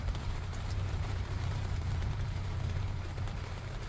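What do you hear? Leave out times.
Steady rain falling, with scattered drop ticks over a constant low rumble.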